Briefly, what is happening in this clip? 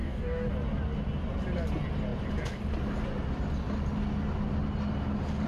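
Tezgam Express passenger coaches rolling past as the train departs.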